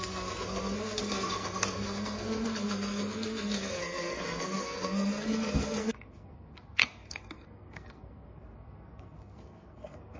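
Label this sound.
coffee grinder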